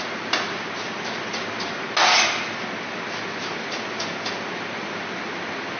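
A chef's knife rough-chopping peeled, seeded tomato on a plastic chopping board: a run of light taps of the blade on the board, with one louder knock about two seconds in.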